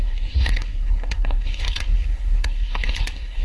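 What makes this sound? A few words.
longboard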